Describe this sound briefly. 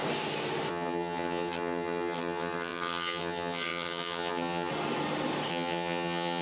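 A 5-axis CNC router's spindle running steadily with a pitched hum while its long end mill cuts into polystyrene foam, a continuous rasping of the cut under the hum.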